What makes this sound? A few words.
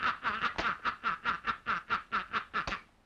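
laughter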